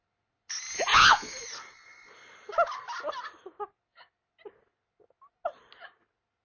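Screamer prank video's jump-scare: a sudden, very loud shrieking scream about half a second in, lasting about a second. It is followed by scattered short bursts of laughter.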